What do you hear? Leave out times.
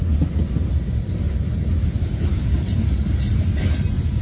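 CSX freight train passing close by: the diesel locomotives rumble past.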